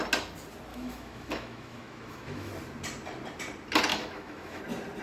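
A few scattered metal clicks and knocks as a threaded bearing-race press tool is fitted onto a motorcycle's steering head. The loudest knock comes about three and a half seconds in.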